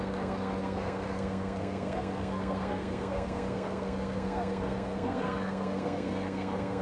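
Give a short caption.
A steady, low engine hum that does not change in pitch, with the chatter of a crowd of voices over it.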